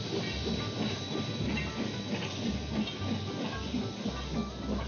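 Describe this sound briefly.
Steam locomotive running.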